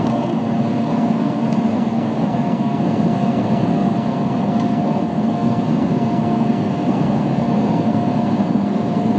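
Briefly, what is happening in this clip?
Airliner's engines at takeoff power heard from inside the cabin during the takeoff roll and liftoff: a loud, steady roar with a low hum.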